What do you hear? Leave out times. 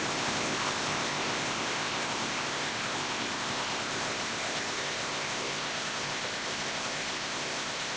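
Stream water pouring down a small rocky cascade: a steady, even rush of falling water.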